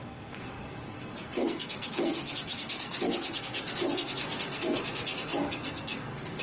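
A sheet of paper being slid back and forth on the wooden work surface beneath the CNC router bit, about seven quick rubbing strokes roughly two-thirds of a second apart.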